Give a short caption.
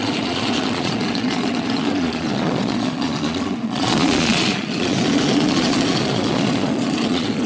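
Top Fuel dragster's supercharged V8 running a pit warm-up, loud and rough.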